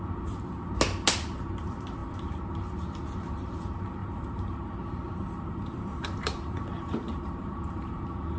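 Two sharp plastic clicks about half a second in, as the flip cap of a plastic creamer bottle snaps shut and the bottle is set down on the counter, then a few fainter taps as a plastic tumbler and its lid are handled, over a steady low room hum.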